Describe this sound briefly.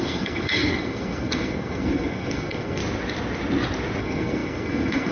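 Metal canning-jar rings clinking and clattering on a wooden floor as they are picked up and dropped.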